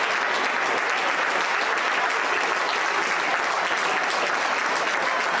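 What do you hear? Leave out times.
Crowd applauding steadily, many hand claps blending into a dense patter.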